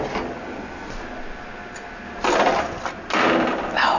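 A metal baking sheet scraping over a wire oven rack as it is pulled out of the oven, in two short bursts: about a second in, and again past halfway.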